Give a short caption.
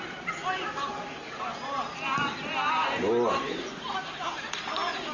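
Men's voices shouting and calling to each other during a football match, overlapping and unclear.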